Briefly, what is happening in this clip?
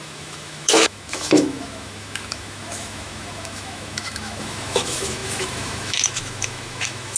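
Handling noise from the parts of a dismantled Peugeot 400W electric drill (a ball bearing, the armature and the chuck-and-gear assembly) as they are picked up, turned over and fitted together. It comes as scattered clicks, light knocks and short scraping rustles.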